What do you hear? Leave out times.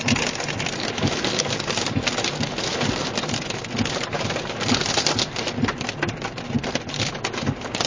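Heavy rain and hail hitting the car's roof and windows, heard from inside the car as a dense patter of many sharp individual hits.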